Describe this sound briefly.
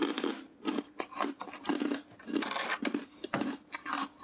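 Hard frozen ice being bitten and chewed close to the microphone: a dense, loud run of crunches and cracks.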